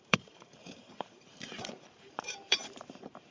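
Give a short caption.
A hand-held metal digging blade jabbing and scraping into stony dirt.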